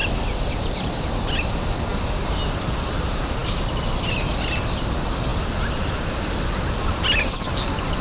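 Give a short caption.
Crickets trilling in a steady high chorus.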